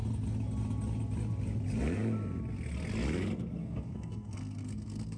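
A Chevrolet Camaro's engine running as the car drives past, swelling in a rev from about one and a half to three seconds in, then cutting off suddenly near the end.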